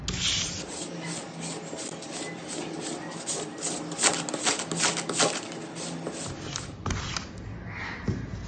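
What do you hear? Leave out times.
An electric drill spinning an abrasive disc.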